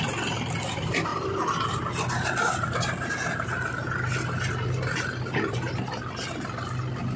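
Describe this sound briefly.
Diesel engines of a JCB 3DX backhoe loader and a Swaraj 744 FE tractor running steadily.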